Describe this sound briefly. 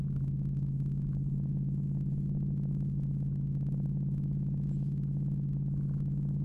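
Plow truck's engine and drivetrain running at a steady cruise, heard inside the cab as a loud, even low drone with no change in pitch.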